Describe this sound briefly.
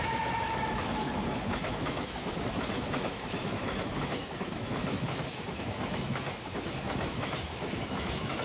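JR Freight container train passing close by.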